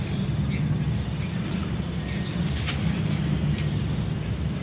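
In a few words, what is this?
insects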